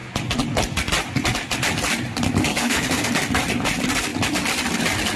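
A string of firecrackers going off in a rapid, irregular run of cracks and bangs.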